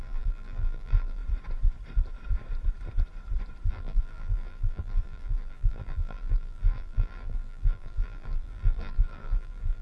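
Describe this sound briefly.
Irregular low thudding and rumble from a bike-mounted action camera jolted as a mountain bike is pushed uphill over rough forest ground.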